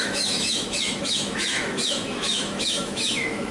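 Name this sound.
parakeet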